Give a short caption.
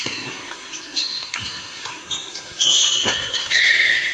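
Table tennis rally.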